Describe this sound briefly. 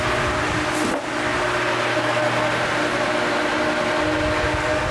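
Tornado chamber's exhaust fan running steadily, a rush of air with a steady hum, drawing the updraft that spins up the vortex.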